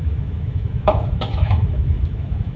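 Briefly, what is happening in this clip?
A spatula stirring marinated chicken pieces in a bowl.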